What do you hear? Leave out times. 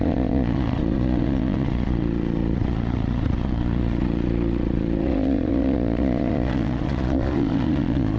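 Dirt bike engine under the rider, revving up and down over and over as the throttle opens and closes.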